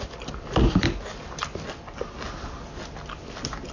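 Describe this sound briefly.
Eating cereal from a plastic cup with a metal spoon: soft spoon clicks and scrapes and crunchy chewing close to the phone's microphone.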